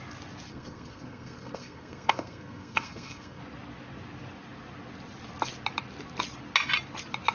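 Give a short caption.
A hand kneading and mashing soft chhena on a steel plate: irregular light clicks, taps and scrapes against the metal, over a steady low hum.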